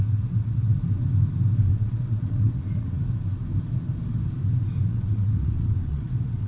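Passenger coach of an intercity train rolling slowly along the track, heard from inside: a steady low rumble from the wheels and running gear, with faint regular ticking high above it.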